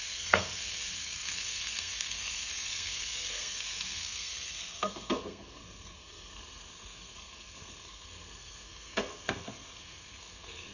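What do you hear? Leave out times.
Broccoli and red onion sizzling in an open frying pan as they are stirred.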